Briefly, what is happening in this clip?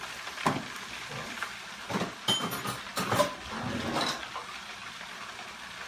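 Steady sizzle of food frying in a pot on the stove.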